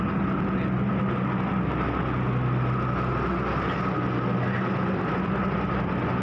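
A train's diesel engine idling at a standstill: a loud, steady low hum that does not change.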